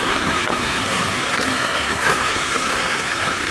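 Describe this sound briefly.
G-scale model electric railcar running on garden track: a steady running noise with a few sharp clicks of the wheels, fading slowly as it moves away.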